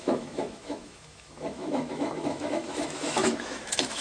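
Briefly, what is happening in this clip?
Rubbing and scuffing on wood with a few louder knocks, from hands and tools working against the side of a wooden centreplate case while it is measured and marked.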